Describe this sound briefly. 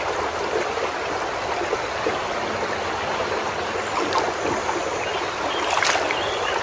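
Shallow stream running steadily over gravel, with about ten short splashes at irregular intervals as vegetables are rinsed in the water by hand.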